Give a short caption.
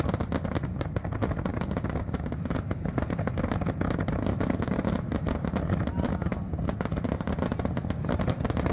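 Aerial fireworks shells bursting in a dense, continuous barrage, the bangs and crackle running together with no gaps.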